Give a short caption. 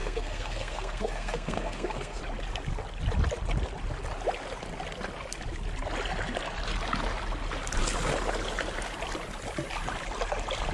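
Small waves washing against shoreline rocks, with wind on the microphone giving a steady hiss.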